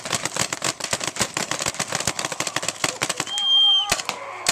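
Several paintball markers firing together in a rapid, overlapping volley of sharp pops. About three and a half seconds in, a loud whistle blast sounds the cease fire, and a few last shots follow.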